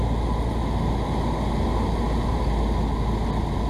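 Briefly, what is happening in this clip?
Cessna 172's engine and propeller running steadily, heard inside the cabin as a constant low drone during the final approach.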